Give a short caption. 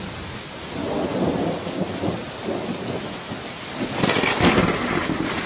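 Steady rain with thunder rolling in again and again.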